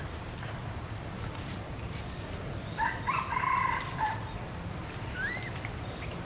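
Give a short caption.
Animal calls.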